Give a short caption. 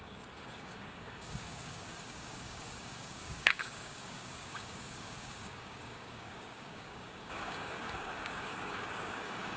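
Stones knocking against each other as they are set down on the edge of a tarp, a few sharp clacks with one much louder than the rest, over a steady outdoor hiss.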